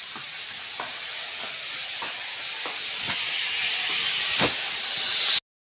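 Food frying in hot oil in a pan: a steady sizzling hiss that grows louder, with scattered sharp pops. It cuts off abruptly near the end.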